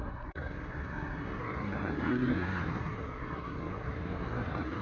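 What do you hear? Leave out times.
Small motorcycle engine heard from the rider's helmet, pulling away and accelerating along the road.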